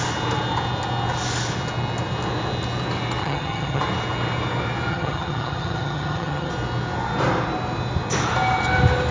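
Keikyu 600 series electric train standing at the platform, its equipment giving a steady low hum with faint high whines. Near the end comes a short hiss, after which a few faint steady tones begin.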